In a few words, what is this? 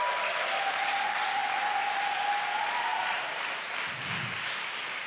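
applause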